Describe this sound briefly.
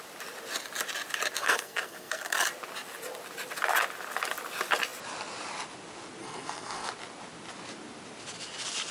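Cardboard toy packaging being handled and opened: irregular scraping, sliding and tapping of cardboard, with several louder bursts of paper and card rustling.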